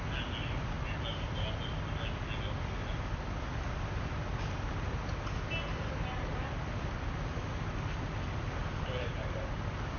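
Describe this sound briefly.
Steady low rumble and hiss of a fire truck's engine running, with faint voices in the distance.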